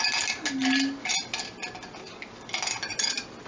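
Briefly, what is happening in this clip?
Wooden prompt sticks rattling and clinking against the inside of a ceramic mug as a hand stirs them and draws one out, in two spells of clatter, the first longer.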